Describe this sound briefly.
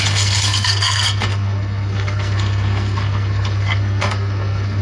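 Small candy-coated chocolate eggs rattling as they are tipped from a small metal bowl into a stainless-steel mixing bowl.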